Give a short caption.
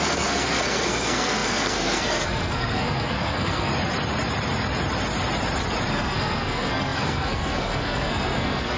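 Steady rushing of fast-flowing muddy floodwater, a continuous noise heavy in the low end.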